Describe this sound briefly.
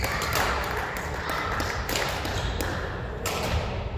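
A series of sharp badminton racket hits on a shuttlecock, with players' footsteps and shoe noise on the wooden court floor, heard in a large sports hall.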